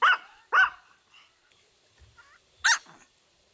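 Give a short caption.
Pomeranian barking at a person passing by: a quick run of about five high yips.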